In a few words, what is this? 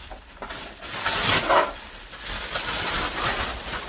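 plastic bag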